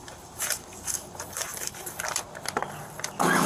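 Scattered rustling and light clicks of papers and small items being handled and sorted through a bag. A steady, louder hum comes in near the end.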